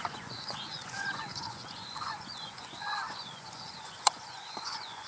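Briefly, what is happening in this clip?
Outdoor bird calls: a series of short, harsh, crow-like calls.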